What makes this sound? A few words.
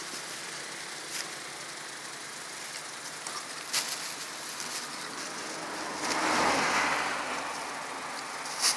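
road traffic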